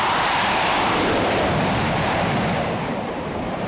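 F/A-18 jet's engines at full power during a catapult launch off an aircraft carrier deck: a steady rushing noise that eases off near the end as the jet pulls away.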